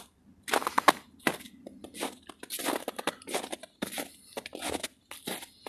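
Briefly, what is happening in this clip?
Footsteps crunching through fresh snow at a steady walking pace.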